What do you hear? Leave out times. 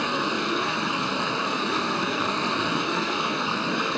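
Small gas canister stove burning under a metal mug: a loud, steady hiss of gas and flame.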